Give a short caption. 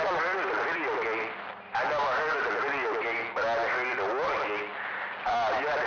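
A man's voice received over a CB radio, narrow and tinny, with static under it, in a few long phrases with short breaks.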